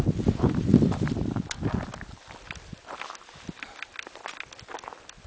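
Footsteps and trekking-pole clicks on rocky ground during a climb, a scatter of short knocks and scrapes. Over the first two seconds a louder low rumbling noise lies under them, then dies away.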